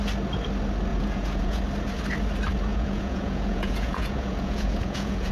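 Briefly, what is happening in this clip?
Steady low background hum, with a few soft taps and clicks as gloved hands lift and set down baked biscuit logs on an aluminium baking pan.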